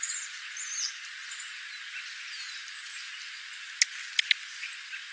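Small songbirds calling: a few high chirps and short whistled glides about half a second in, then three sharp clicks a little after three and a half seconds in, over a steady high hiss.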